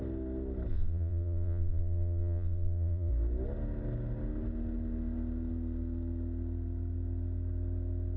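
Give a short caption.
Yamaha two-stroke outboard motor running hard on a small RIB, a steady engine note over a heavy low rumble. Its pitch dips briefly and recovers several times.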